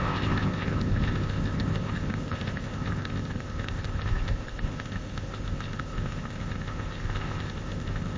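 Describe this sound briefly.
Skis sliding over groomed snow during a descent: a steady low rumble of the skis on the snow with scattered small clicks and scrapes.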